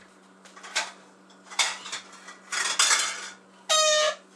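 Dishes clinking as a plate is fetched from a stack: a couple of sharp knocks, a clatter about three seconds in, then a loud ringing scrape lasting under half a second near the end.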